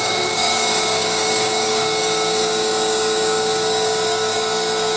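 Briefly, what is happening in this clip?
CNC mill's brushless DC spindle motor running under load while the cutter machines 6061 aluminium, a steady whine of several held tones over a spray-like hiss.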